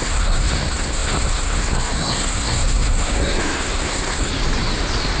Ln., Zhonghe St., Shulin Dist. - Walking along the stream
Walking along the stream, Insects sounds, Bird calls, Dogs barking
Binaural recordings
Sony PCM D50 + Soundman OKM II